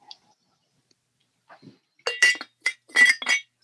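A china teapot's lid clinking against the pot as it is set back on: a quick run of six or so light, ringing clinks in the second half.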